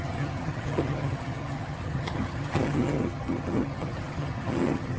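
Wind buffeting the microphone on an open boat under way, a rough low rumble with the wash of water under the hull.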